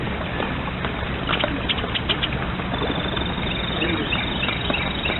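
Light tapping clicks of a red-headed woodpecker pecking at a caged suet cake, then a bird in the background giving a run of short falling chirps, about four a second, over a steady high note and outdoor hiss.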